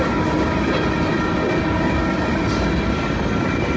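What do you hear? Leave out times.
Freight train of tank cars and covered hoppers rolling steadily past: continuous wheel-on-rail noise with clacking over the rail joints and steady high-pitched ringing tones from the wheels.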